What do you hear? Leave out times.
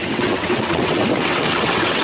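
Montaz Mautino basket lift running into a station, heard from inside a basket.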